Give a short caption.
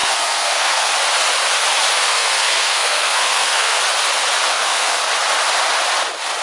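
Mountain creek waterfall rushing over rocks in a gorge.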